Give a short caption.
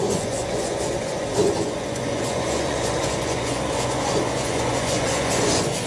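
Engine of a six-wheeled army truck carrying a 105 mm howitzer running as the vehicle drives over rough, muddy ground, with many small rattles and knocks from the body.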